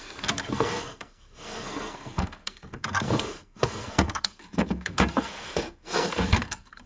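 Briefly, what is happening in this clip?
Drawers of a wooden nightstand being pulled open and pushed shut by hand, with repeated sliding scrapes and sharp knocks of wood on wood.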